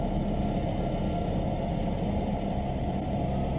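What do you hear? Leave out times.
Aeroprakt A22LS's Rotax 912 engine and propeller running at low power, with the wind rush heard inside the small cockpit.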